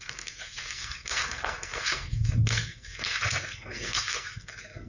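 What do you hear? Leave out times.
Paper leaflets and a warranty card being handled, leafed through and unfolded, rustling in short, irregular bursts.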